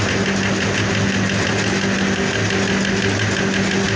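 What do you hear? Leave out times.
Plastic drinking-straw cutting machine running on the production line: a steady low motor hum under a rapid, even clicking as its rotating blade chops the extruded tube into straws.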